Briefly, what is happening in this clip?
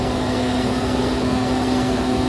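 Scania R580's V8 diesel running while the JOAB hook-lift hydraulics work the hook arm back and down.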